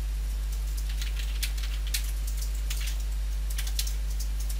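Steady low mains hum on the recording, with a few faint scattered clicks.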